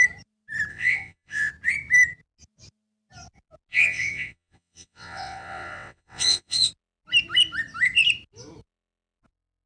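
Greater green leafbird singing: quick phrases of short, sharp notes in bursts, stopping about nine seconds in.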